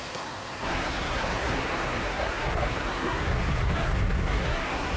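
Wind gusting on the microphone over a steady rushing noise, starting abruptly about a second in, with a low rumble that swells near the middle.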